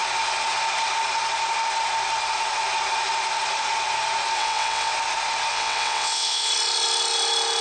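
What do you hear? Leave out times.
Rotating gear cutter running steadily as it mills teeth into a yellow plastic gear blank on a dividing attachment, giving a steady machine whine.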